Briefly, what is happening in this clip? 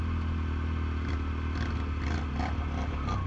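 Engine of a Yamaha YXZ 1000R side-by-side, a three-cylinder, driving along a muddy trail.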